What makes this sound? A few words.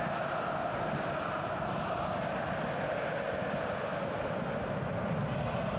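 crowd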